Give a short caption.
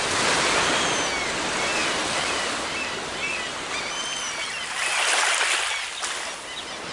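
Ocean waves washing onto a shore, rising and falling.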